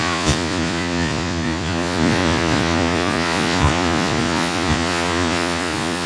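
Surf washing on the beach with wind on the microphone, steady throughout, with three sharp smacks of a volleyball being hit, the loudest about three and a half seconds in.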